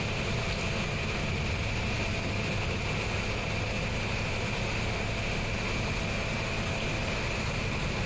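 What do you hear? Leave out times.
Cabin noise inside a Scania K230UB single-deck bus on the move: its rear-mounted five-cylinder diesel engine and drivetrain run steadily under a low hum of road and tyre noise.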